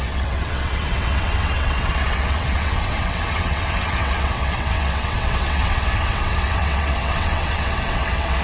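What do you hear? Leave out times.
Steady low engine rumble heard from inside a pickup truck cab, with a combine harvester cutting soybeans nearby.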